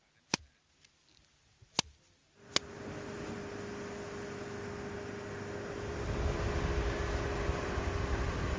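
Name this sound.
motor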